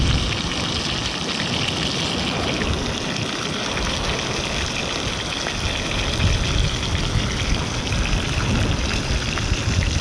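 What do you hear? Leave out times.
Fish fillets and curry paste frying in a small pan over a campfire: a steady sizzle, with an uneven low rumble beneath it.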